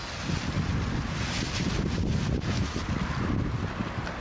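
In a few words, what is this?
wind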